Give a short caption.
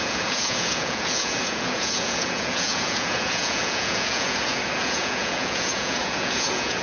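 KS-1000D two-lane automatic T-shirt bag making machine running in production.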